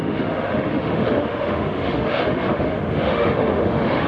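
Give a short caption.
Airbus A320 jet engines (CFM56) at take-off power during the take-off roll, a steady loud rumble.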